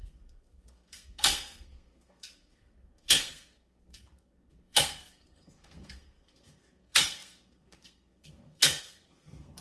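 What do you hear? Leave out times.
Staple gun firing staples into the wooden tufting frame to fasten the tufting cloth along its edge.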